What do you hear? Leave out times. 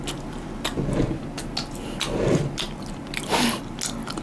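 Close-miked chewing of a toasted steak-and-ham sandwich.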